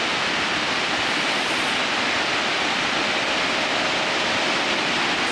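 Ocean surf on a sandy beach, heard as a steady, even wash of noise with no single wave crash standing out.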